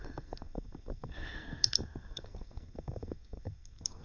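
Fingertips tapping and scratching directly on the ear pieces of a HeadRec Binal2 binaural microphone: a dense, uneven run of quick close-up taps and thuds.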